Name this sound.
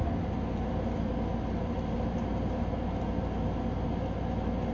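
car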